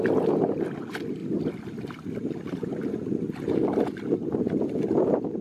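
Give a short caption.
Wind noise on the microphone throughout, over splashing and sloshing of water as people wade through shallow water and scoop with a basket.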